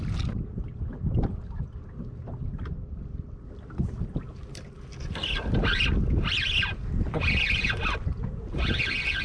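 Spinning reel being cranked to reel in a hooked fish. Its gears whir in short runs about once a second during the second half, over steady wind on the microphone.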